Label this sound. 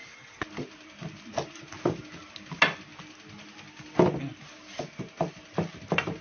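dough handling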